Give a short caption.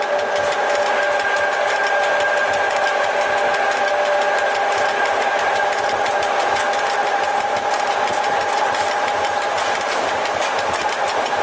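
Running noise of an FS E.656 'Caimano' electric locomotive heard from inside its cab while underway.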